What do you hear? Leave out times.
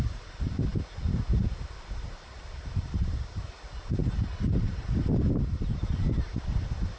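Wind buffeting the microphone in irregular gusts, with a faint steady hiss behind.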